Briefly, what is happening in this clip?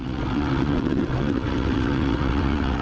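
KTM dirt bike engine running under the rider's throttle.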